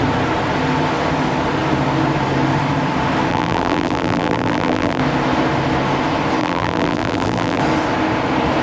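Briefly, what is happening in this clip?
Class 55 Deltic diesel locomotive 55019, with its two Napier Deltic two-stroke engines, running steadily: an even engine drone with a steady higher tone above it.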